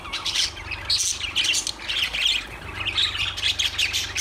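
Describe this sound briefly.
A flock of budgerigars chattering without a break: a dense overlapping mix of quick high chirps and squawks from many birds at once.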